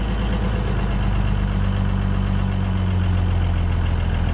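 5-ton army truck's engine running steadily, heard from inside the cab.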